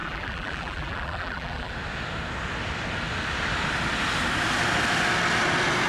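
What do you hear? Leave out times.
Airbus A320's twin turbofan engines at takeoff thrust as the jet climbs away.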